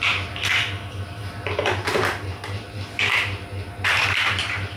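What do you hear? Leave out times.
Plastic toy building bricks clicking and clattering in irregular sharp knocks as hands press bricks onto the build and rummage through a loose pile of bricks.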